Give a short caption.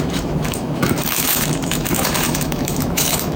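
Plastic film wrapper of a Japanese convenience-store rice ball (onigiri) crinkling and crackling as it is pulled open, in quick irregular crackles.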